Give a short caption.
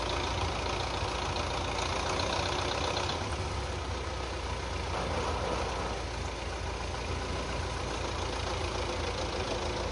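Belarus 510 tractor's four-cylinder diesel engine running steadily as it gets under way with a mounted potato planter.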